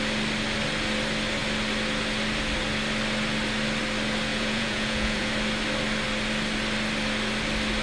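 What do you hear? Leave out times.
Steady low hum with a constant hiss, of the kind a fan or running appliance makes.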